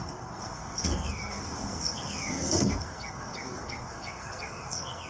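A songbird singing down-slurred whistles, with a quick run of short falling chirps in the middle. About two and a half seconds in comes a single dull knock, the loudest sound, as the kayak is shifted on the load-assist arm.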